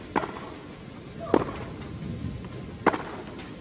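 Tennis ball struck by rackets in a baseline rally: three sharp hits, about one and a half seconds apart.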